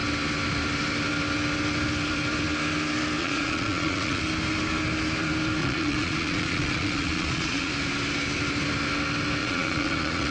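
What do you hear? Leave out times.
Polaris Trail Blazer ATV engine running steadily while riding along a dirt trail, its pitch dipping and rising slightly with the throttle.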